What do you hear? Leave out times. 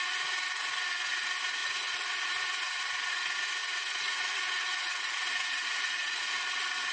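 Superwinch Winch-In-A-Bag's 12-volt electric motor running under load with a steady whine, reeling in its cable to drag a wooden post of about 30 pounds, powered from a portable jump starter.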